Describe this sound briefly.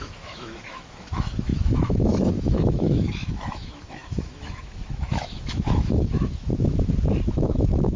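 Dogs at play, giving short yips and whines.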